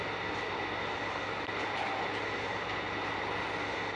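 Steady static hiss from a spirit box sweeping radio stations, with a faint hum under it and one sharp click a little before midway.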